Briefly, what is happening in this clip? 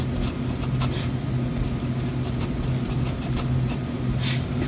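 Fountain pen nib scratching faintly on paper in many short strokes of handwriting, over a low steady hum.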